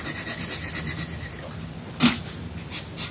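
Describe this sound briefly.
Light blue coloured pencil shading on paper, a faint scratchy rasp.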